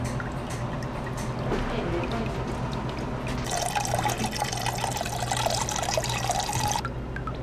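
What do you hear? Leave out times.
Melted ghee butter being strained through a paper-towel-lined mesh strainer, trickling and dripping into a stainless steel tray.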